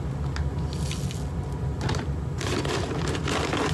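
A plastic snack bag crinkling and rustling as a spoon scoops nuts and dried fruit out of it, with a few light clicks early on and denser crinkling in the last second and a half.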